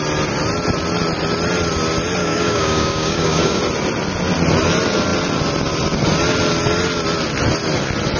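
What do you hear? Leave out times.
Honda GX four-stroke backpack brush cutter running under load, its spinning nylon line cutting through tall grass. The engine speed wavers slightly up and down as the cutter sweeps through the grass.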